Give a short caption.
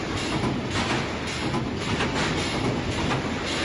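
Automatic wire mesh spot welding machine running.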